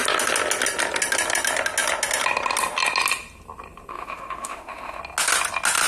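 Green marbles clattering rapidly down a wooden ramp studded with dowel pegs, then rolling more quietly along a wavy groove cut in a wooden block. Near the end they drop off the track with a burst of clicks into a plastic tray of marbles.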